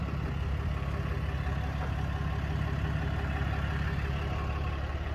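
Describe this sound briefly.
Ram 5500's 6.7-litre Cummins inline-six turbo-diesel idling steadily.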